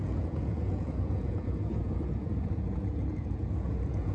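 Several NASCAR Cup cars' pushrod V8 engines running at low speed, a steady deep rumble as the cars roll past at close range.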